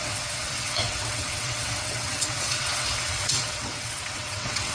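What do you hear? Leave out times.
Coated chicken pieces (karaage) deep-frying in shallow oil in a frying pan as more pieces are slipped in: a steady sizzle with scattered sharp pops and crackles.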